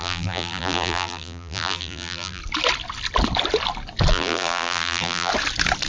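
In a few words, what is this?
water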